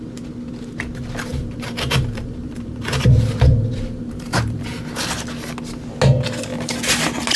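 Scissors cutting open a cardboard shipping box, then the cardboard flaps being opened and handled with several sharp knocks, and a crinkle of bubble wrap near the end.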